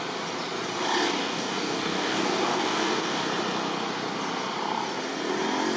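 Steady background noise of distant motor traffic, with a motor vehicle engine briefly louder near the end.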